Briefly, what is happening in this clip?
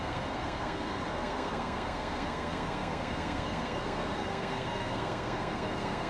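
2000 Mack DM690 concrete mixer truck's diesel engine running.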